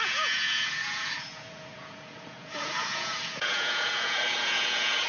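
A sharp wooden knock, then two stretches of scraping as pine boards are slid and pushed together across a paper-covered workbench.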